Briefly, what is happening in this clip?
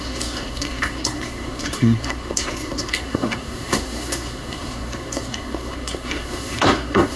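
Chopsticks clicking and scraping against a metal tray and dishes, with soft chewing between them.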